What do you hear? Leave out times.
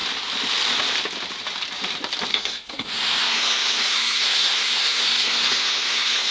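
Dry chicken feed poured from a large paper feed sack into a paper grocery bag.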